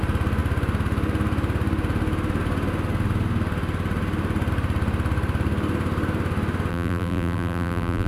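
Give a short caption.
Belt-driven 8-inch spice grinding mill running steadily under load, grinding red spice paste.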